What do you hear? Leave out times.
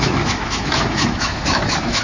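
Tractor engine running steadily while it drives a vintage Massey Ferguson small square baler picking up hay.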